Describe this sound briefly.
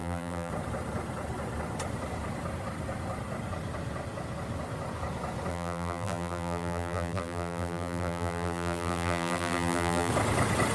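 Scania 470 truck's diesel engine idling steadily.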